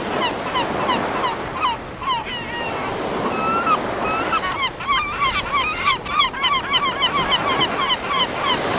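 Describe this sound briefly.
Baltic Sea surf breaking.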